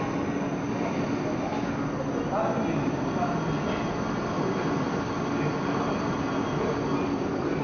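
JR West 117 series 7000-subseries electric multiple unit ('WEST EXPRESS Ginga') rolling slowly into a station platform and drawing to a stand, with a steady running and rolling noise from the train. A crowd chatters throughout.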